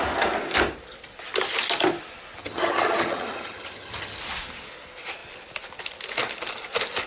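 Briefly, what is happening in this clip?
Packing tape on a cardboard box being cut with scissors and ripped off. A few scattered clicks and rustles come first.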